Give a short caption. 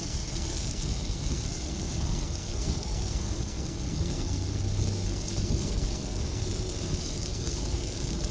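Steady road noise heard inside a car at highway speed in heavy rain: a deep rumble with the hiss of tyres on the wet road and rain hitting the windshield and roof.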